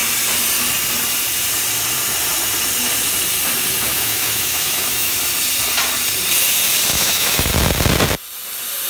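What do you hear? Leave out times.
CNC plasma cutter cutting sheet metal, the torch's arc and air making a steady, loud hiss.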